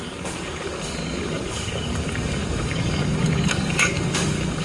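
Pot of shellfish boiling in coconut milk on a portable stove: a steady low rumble of bubbling and burner, a little louder after about two seconds, with two sharp clicks near the end.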